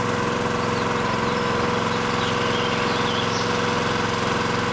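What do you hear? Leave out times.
Pile driver's engine running steadily at a constant speed, with no hammer blows. Birds chirp briefly a few times.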